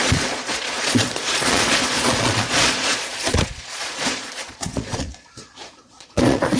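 Plastic bubble wrap rustling and crinkling as it is pulled out of a cardboard box, with a sharp knock about halfway through. Near the end, a loud thump.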